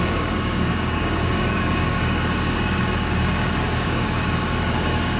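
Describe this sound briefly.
Oliwia berry combine harvester at work driving down a row of bushes: a steady engine drone with constant high-pitched whine tones over it, unchanging throughout.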